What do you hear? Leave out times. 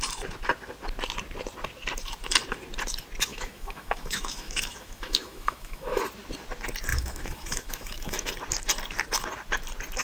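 Close-miked eating sounds of a person chewing noodles and fishballs: many small wet clicks and smacks of the mouth, irregular and continuous.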